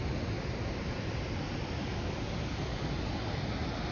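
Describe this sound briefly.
River water rushing steadily over shallow rock ledges, with a waterfall falling nearby, a continuous even wash of water noise.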